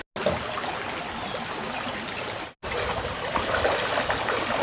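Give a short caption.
Shallow river running over its bed, with splashing as someone wades and works her hands in the water. A steady high-pitched whine sits above the water sound.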